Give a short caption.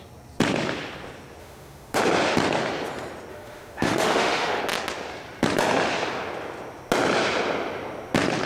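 Winda 'All In' 500-gram fireworks cake firing shot after shot.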